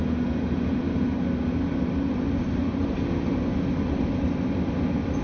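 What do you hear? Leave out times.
Cummins ISL straight-six diesel engine and Voith automatic transmission of a 2006 Gillig BRT transit bus, heard from on board while driving.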